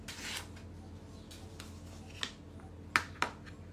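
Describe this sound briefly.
Paper sliding and rustling on a cutting mat.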